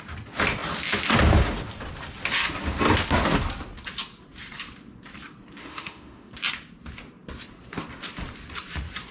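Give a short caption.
A large cardboard shipping box being handled and opened by hand.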